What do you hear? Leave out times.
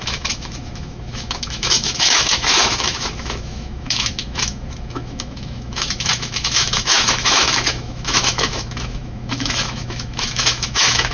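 Panini Select basketball card packs being ripped open and their wrappers crinkled, in a run of irregular sharp rips and rustles, over a faint steady low hum.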